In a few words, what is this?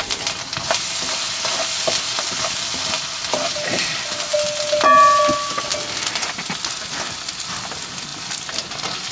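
frying food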